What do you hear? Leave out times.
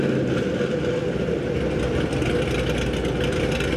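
Cammed 5th-generation Chevrolet Camaro SS's LS3 6.2-litre V8, fitted with a BTR Stage 3 camshaft, idling through its quad exhaust tips.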